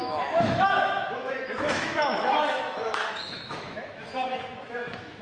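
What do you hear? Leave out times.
Basketball game play on a hardwood gym floor: the ball bouncing and being dribbled, sneakers squeaking, and players shouting, in a large hall.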